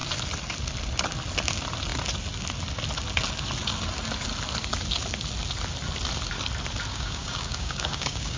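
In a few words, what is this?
wood fire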